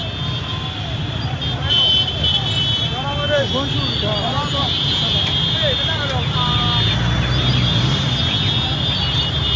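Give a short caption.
Dense slow-moving procession of motorcycles and cars: engines running under a constant shrill, high-pitched tooting din, with voices shouting in the crowd.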